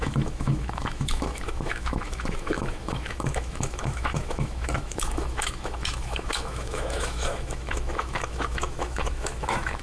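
Close-miked chewing and biting of a mouthful of pork kimchi stew, with many quick wet ticks and a few sharp clicks of a spoon and chopsticks against a metal pot and bowl.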